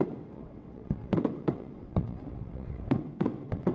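Fireworks display: aerial shells bursting as sharp bangs and pops, coming in irregular clusters of several in quick succession.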